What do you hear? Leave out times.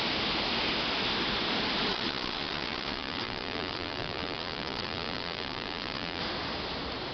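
Waterfall.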